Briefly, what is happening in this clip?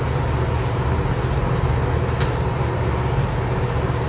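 Watercolour colouring pencil shading on paper: a soft, steady scratching of the lead over a small swatch, over a constant low hum. The pencil drags on the paper, which she thinks may be something in the lead or its tip.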